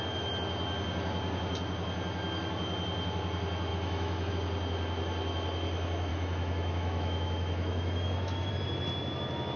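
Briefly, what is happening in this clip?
A double-stack intermodal freight train rolling past, a dense steady rumble of wheels and cars.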